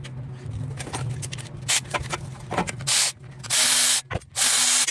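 Aerosol spray can hissing in four short bursts, the last two the longest at about half a second each.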